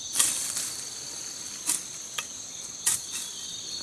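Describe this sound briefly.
Insects keep up a steady, high, pulsing drone, while branches are snapped in the undergrowth.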